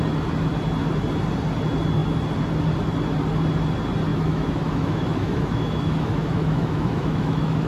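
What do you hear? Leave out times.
Bombardier Innovia ART 200 light-metro train standing at the platform, giving a steady, even hum with a faint high whine above it.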